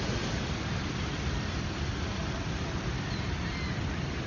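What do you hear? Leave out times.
Steady rushing noise of Niagara Falls' water, an even roar heaviest in the low end.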